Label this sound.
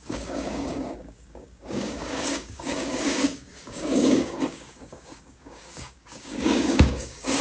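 cardboard box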